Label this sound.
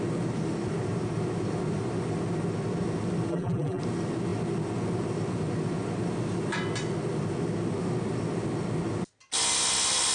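air hammer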